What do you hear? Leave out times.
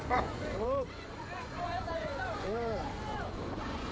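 Motorcycle engine idling with a steady low rumble.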